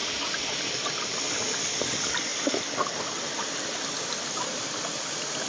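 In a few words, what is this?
stream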